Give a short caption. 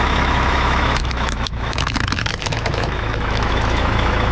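A 7-ton truck's engine running steadily at low speed, cut off for a moment several times.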